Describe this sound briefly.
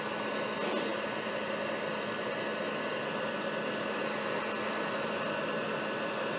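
Handheld hair dryer switching on and running steadily: an even rush of hot air with a steady motor whine.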